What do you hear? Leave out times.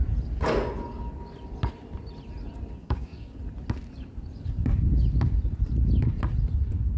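Basketball bouncing, a dozen or so separate thuds.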